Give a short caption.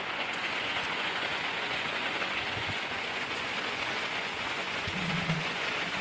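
Steady rain falling, an even hiss with a few sharp ticks of single drops.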